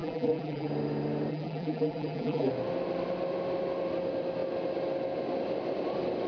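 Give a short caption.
Toyota LandCruiser 80 Series engine working under load as it crawls up a steep rutted, rocky climb.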